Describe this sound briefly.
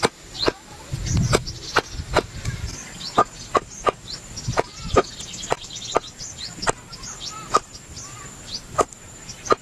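A large knife chopping raw chicken on a wooden chopping block.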